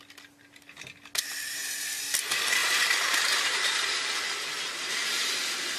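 A few light clicks, then a battery-powered toy train's motor and gearbox start with a sudden whirr about a second in and keep running steadily, getting louder about a second later.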